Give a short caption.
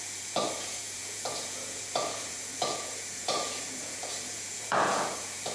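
A spoon knocking against a stainless-steel mixing bowl while mixing, about ten sharp knocks each with a short metallic ring, irregularly spaced.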